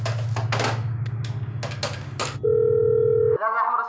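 A landline telephone being handled, with a string of sharp clicks as its keys are pressed to dial, then a steady telephone line tone lasting about a second near the end.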